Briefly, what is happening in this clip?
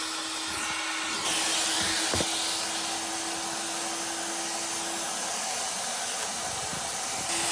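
PYE BV6 vacuum cleaner running with a steady motor hum while vacuuming car carpet, with a few sharp clicks along the way.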